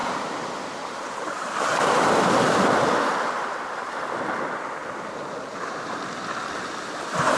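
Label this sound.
ocean waves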